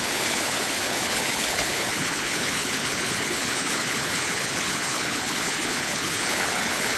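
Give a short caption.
A steady, even rushing noise with no distinct events, of the kind flowing water or rain makes.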